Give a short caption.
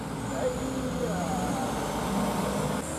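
Mitsubishi Canter dump trucks' diesel engines working hard up a hill under full beds of sand, in a series of passes that change abruptly from one truck to the next.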